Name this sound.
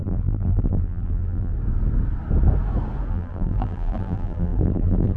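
wind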